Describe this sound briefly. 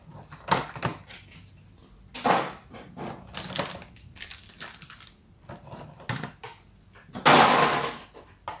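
Packaging being handled and moved around: crinkling and rustling in irregular bursts.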